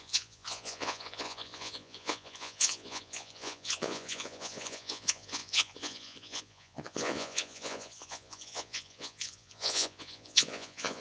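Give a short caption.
Close-miked chewing and crunching of a meal of fried tilapia, rice and petai beans, with many sharp crunches and wet mouth clicks, over a faint steady low hum.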